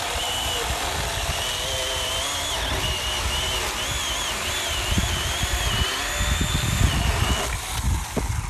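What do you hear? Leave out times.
O-CONN 24V cordless mini chainsaw with a 4-inch bar running under load while cutting through an old pine log just over 4 inches thick. The electric motor and chain start suddenly and run steadily, with a high whine that wavers in pitch as the chain works through the wood.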